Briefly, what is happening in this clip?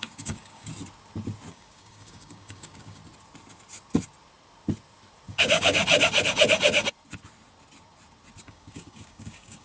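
Wooden parts and an MDF jig being knocked and shuffled on a wooden workbench.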